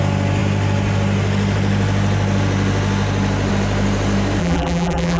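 Engine of a mobile boat hoist (travel lift) running steadily with a boat in its slings: a loud, deep hum with an even throb.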